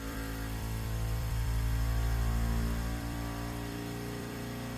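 Kingroon KLP1 3D printer's print head and stepper motors buzzing as the head is shaken back and forth very fast in Klipper's vibration-compensation (resonance) calibration test. A loud, steady hum of several tones starts abruptly.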